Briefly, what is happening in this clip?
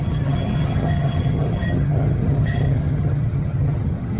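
London Tramlink tram running on its rails, heard from inside the car: a steady low rumble of wheels and running gear with a faint thin whine over it.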